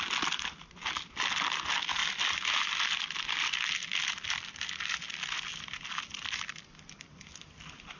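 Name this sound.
wrapper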